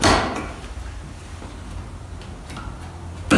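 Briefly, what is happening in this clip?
Jeld-Wen French patio doors being locked up: the stationary door's flush bolts are pushed into place and the doors are shut and latched. This gives a string of sharp clicks, knocks and clunks.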